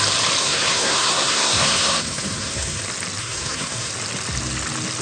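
Cornstarch-coated chicken wings deep-frying in a pot of hot oil, a steady sizzle: the second, hotter fry that crisps the skin. The sizzle drops a little in level about two seconds in.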